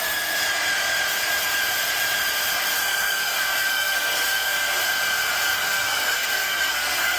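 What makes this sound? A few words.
bandsaw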